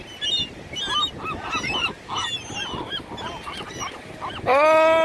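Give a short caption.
A flock of gulls calling as they squabble over food.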